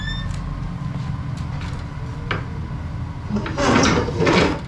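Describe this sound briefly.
Low, steady road rumble inside a moving vehicle.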